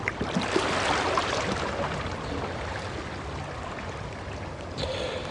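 Small waves on a flat sea lapping and washing among shoreline rocks, a faint wash that swells about half a second in and slowly dies away.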